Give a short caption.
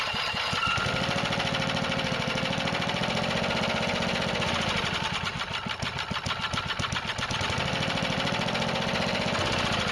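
A 1981 lawnmower's small engine running with no gasoline, fed only by raw gas from a hand torch held at the air intake; its speed rises and sags unevenly because the torch cannot supply enough fuel for full throttle.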